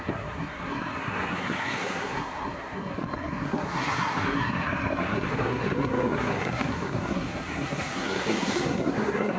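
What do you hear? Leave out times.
Street traffic passing, cars and a motorcycle going by in swells, under heavy wind rumble on the microphone.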